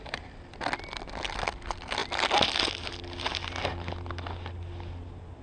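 Footsteps crunching in snow while walking along a trail, irregular and loudest about two to three seconds in.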